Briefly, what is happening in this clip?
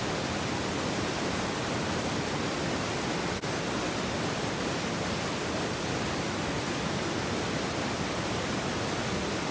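Whitewater cascade rushing over rocks: a loud, steady rush of falling water that does not change.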